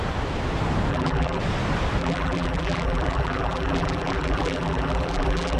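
Steady rush of river water around an inflatable raft, with heavy wind noise on the microphone.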